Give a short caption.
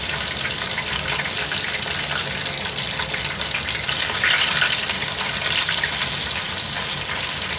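Chicken karaage deep-frying in a pot of olive oil.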